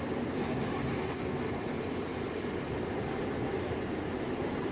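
Mumbai suburban electric local train running past close by: a steady, loud rumble of wheels on rails, with a faint high steady whine above it.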